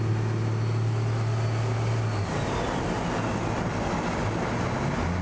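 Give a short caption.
Compound-turbocharged first-generation Cummins 5.9 L 12-valve inline-six turbodiesel, heard from inside the cab while driving.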